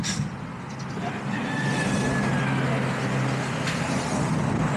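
Street traffic: a vehicle engine running steadily as cars and motorbikes pass, louder from about two seconds in, with one sharp click just after the start.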